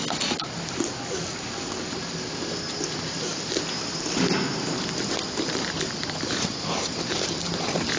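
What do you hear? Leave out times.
Kangaroos and a muntjac fawn eating corn on the cob on grass: irregular soft crunches and clicks of chewing and nibbling, with a few sharper clicks.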